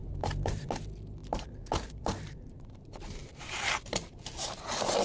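A run of sharp, irregular clicks and taps, the two loudest about two seconds in, then two short spells of scraping rustle. These are the sounds of wet canned food being handled on a sheet of cardboard.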